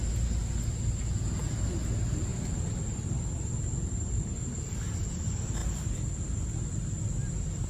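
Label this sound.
insects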